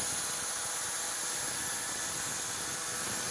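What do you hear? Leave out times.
Horizontal band sawmill running: its motor and band blade hum steadily.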